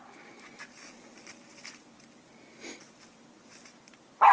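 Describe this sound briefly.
Squirrel dog barking treed at the foot of a tree with a raccoon up it: a run of four quick barks.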